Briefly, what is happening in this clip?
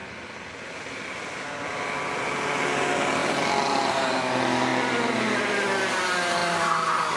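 Several Parilla Leopard 125cc two-stroke kart engines running at high revs as karts race past.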